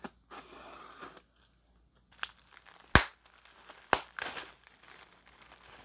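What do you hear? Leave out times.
Packaging being handled and opened by hand: short bouts of crinkling and rustling with several sharp clicks.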